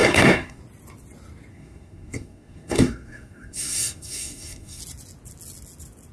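Hands handling cut plastic sign letters on a paper layout template: a rubbing sweep at the start, a sharp tap about three seconds in, then a couple of seconds of light, hissy rubbing and scraping against the paper.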